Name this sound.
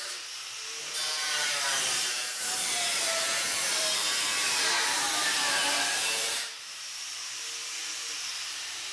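angle grinder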